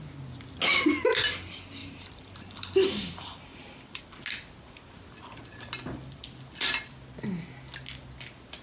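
Crab legs being cracked and picked apart by hand, with scattered sharp snaps and clicks of shell and utensils. A few short murmured vocal sounds mix in, the loudest about half a second in.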